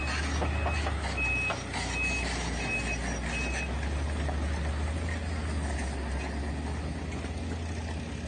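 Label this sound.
reversing alarm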